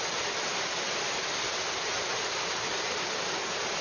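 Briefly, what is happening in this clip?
Steady rushing of a fast tidal current churning into whirlpools: an even, unbroken hiss of turbulent water, with little deep rumble.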